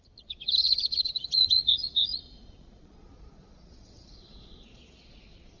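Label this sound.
bird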